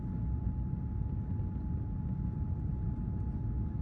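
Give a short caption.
Jet airliner cabin noise on final approach: a steady low rumble of airflow and engines with a faint whine held on one pitch.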